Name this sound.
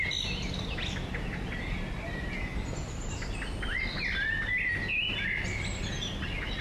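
bird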